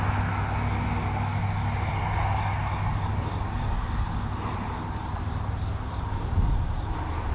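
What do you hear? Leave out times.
R/C model airplane flying high and far off, its motor a faint steady drone, over a low rumble. Insects chirp in a steady, even pulse throughout.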